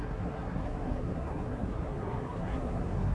Berlin: Vermessungspunkt Friedelstraße / Maybachufer - Klangvermessung Kreuzkölln ::: 30.11.2011 ::: 16:20
Berlin, Germany, 30 November 2011